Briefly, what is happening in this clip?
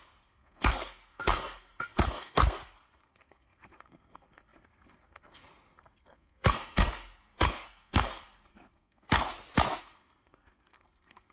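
Revolver fired rapidly in an IPSC stage.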